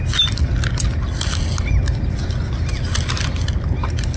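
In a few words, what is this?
paper wrapper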